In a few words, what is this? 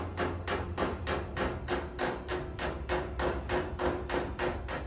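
hammer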